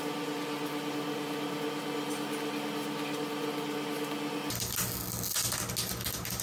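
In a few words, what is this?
plastic packaging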